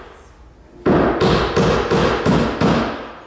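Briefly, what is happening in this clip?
Hammering on wood: a quick run of four blows, a short pause.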